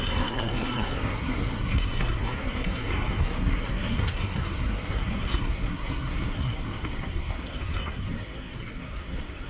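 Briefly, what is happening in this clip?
Cannondale Scalpel full-suspension mountain bike descending a fast dirt trail: wind rushing over the microphone, with tyres on dirt and the bike clattering and rattling over bumps and roots.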